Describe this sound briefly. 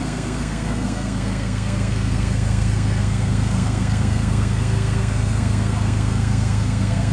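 Honda Accord Euro R's K20A 2.0-litre four-cylinder idling steadily through a Mugen titanium muffler, a low, even exhaust note.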